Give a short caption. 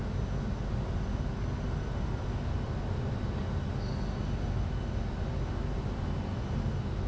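Circle Line MRT train standing at an underground platform with its doors open: a steady low rumble of the train and station machinery.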